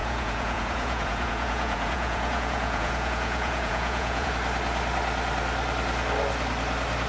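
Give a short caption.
Diesel engines of road-building machines running.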